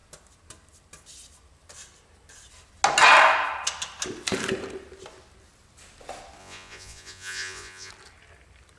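Metal paint tin and its lid clattering loudly on a tiled floor about three seconds in, the metal ringing briefly after, followed by lighter knocks as the tin is handled.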